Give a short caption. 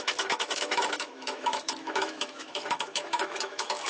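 Ratchet wrench clicking rapidly as the main bearing cap bolts of a Mitsubishi 4D56 engine block are run down, with a faint metallic ring.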